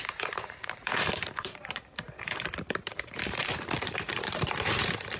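Crinkly plastic packaging bag of a squishy toy crackling and rustling as it is handled, in irregular bursts that are loudest about a second in and again about four and a half seconds in.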